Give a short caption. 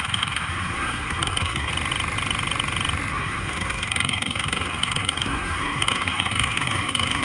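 Paramotor engine running steadily at cruise power.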